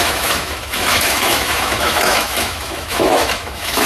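Plastic bubble wrap rustling and crinkling as it is handled and pulled apart, in uneven surges that get louder toward the end.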